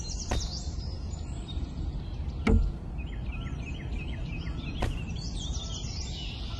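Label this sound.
sugarcane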